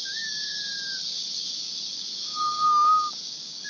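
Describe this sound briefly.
Steady high-pitched chorus of forest insects, with three clear whistled notes over it.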